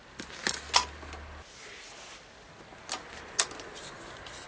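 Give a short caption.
Plastic light-up toy wands being handled: sharp plastic clicks, several in quick pairs, with light rattling and rubbing of the plastic sticks in between.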